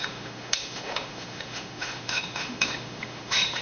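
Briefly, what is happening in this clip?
Small steel cylinder-head nuts and washers clinking and ticking against the studs and the aluminium head of a Honda CRF250R engine as they are spun down by hand. Scattered sharp clicks.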